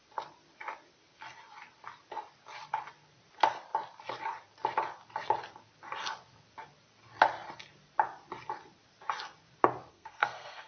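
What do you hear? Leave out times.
A spoon scraping and clinking against a stainless steel bowl while stirring milk into crushed chocolate biscuit powder to mix a thick cake batter.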